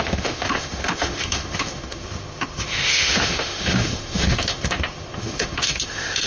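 Handling noise from brush-cutter parts being worked by hand: a string of light clicks and taps from the plastic handle and metal shaft, with a short scraping rustle about three seconds in and a sharper knock about a second later.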